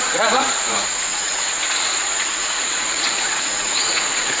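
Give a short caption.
Insects droning steadily in one high pitch.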